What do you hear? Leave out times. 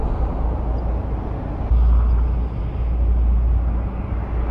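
Road and engine noise of a moving car heard from inside it.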